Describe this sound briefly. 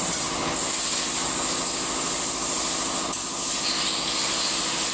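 An automatic vacuum cup sealing machine running steadily: a mechanical hum with stretches of hissing air and occasional sharp clacks as the sealing press cycles.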